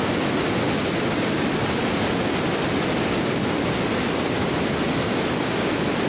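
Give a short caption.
Ocean surf breaking on a beach.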